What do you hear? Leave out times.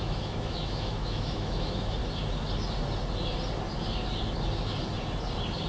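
Chicks peeping continuously: many short, high peeps in quick succession, over a steady low hum.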